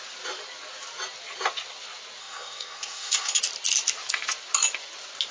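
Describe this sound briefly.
A metal spoon scraping and clinking against a stainless steel mixing bowl and a small glass bowl of water, scooping sticky dough: scattered short scrapes and clicks in clusters, with a couple of bright clinks that ring briefly.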